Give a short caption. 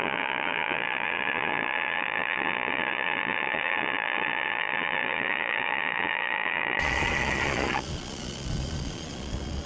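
Radio-controlled crawler truck's electric motors and gear trains whining steadily under the load of towing a sled with a child on it, picked up close through a camera mounted on the truck.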